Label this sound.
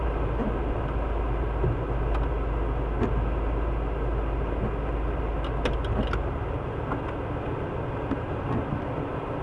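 vehicle engine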